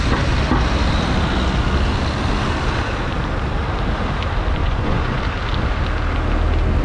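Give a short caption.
Urban road traffic heard from a bicycle: motor vehicles running and passing close by.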